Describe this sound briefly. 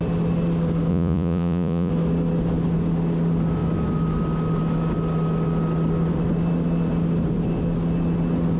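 The supercharged four-cylinder engine of a 2022 Kawasaki Ultra 310 LX jet ski running under way at a steady throttle: an even engine drone at one pitch, over a steady rush of noise.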